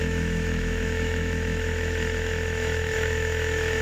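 Align T-Rex 550 RC helicopter in flight, heard from its onboard camera: a steady whine of the motor, drivetrain and main rotor, holding an even pitch.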